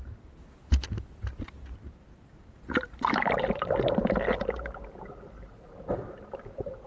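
Camera going under the sea surface: a few faint knocks, then about three seconds in a loud burst of water rushing and gurgling that fades into muffled underwater sound.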